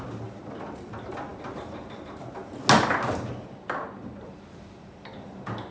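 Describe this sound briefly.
Foosball table in play: sharp knocks and clacks of the ball and rods.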